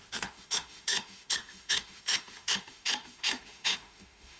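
Scissors snipping through fabric in a steady run of cuts, about two and a half snips a second, with a short pause before one last snip near the end.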